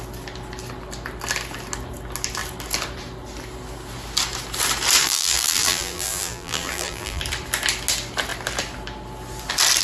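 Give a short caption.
Raw bacon strips being peeled from their plastic package and laid on parchment paper.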